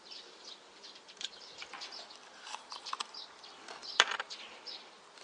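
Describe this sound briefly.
Thick ostrich eggshell being chipped away by hand to widen the hole in its top: small clicks and cracks of shell.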